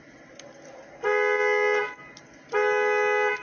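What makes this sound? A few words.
car horn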